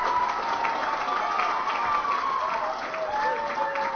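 Crowd applauding, many hands clapping at once, with voices calling out over it.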